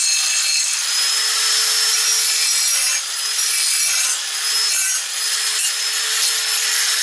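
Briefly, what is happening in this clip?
Hand-held electric angle grinder running under load, its metal grinding disc grinding the corners of a metal tractor drawbar piece. A steady motor whine over the rasp of the disc.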